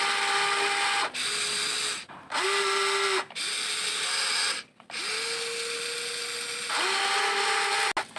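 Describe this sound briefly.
WLtoys 16800 RC excavator's electric motors whining as the boom and bucket move.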